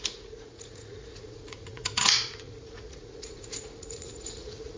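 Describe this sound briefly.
Loose metal bolts clinking together and against a 700R4 transmission valve body as they are handled and set in place by hand: a few sharp separate clicks.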